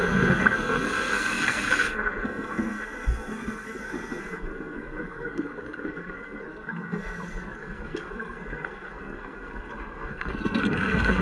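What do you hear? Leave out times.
A scuba diver breathing through a regulator underwater.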